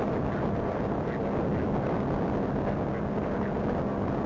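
Rotax 503 two-stroke twin-cylinder engine of a Sabre ultralight trike running steadily and loud while the trike taxis on the ground.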